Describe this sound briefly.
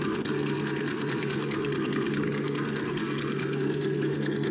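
Reely Double Boost sound simulator playing a simulated engine sound at full volume through its small speakers, which strain at this highest setting.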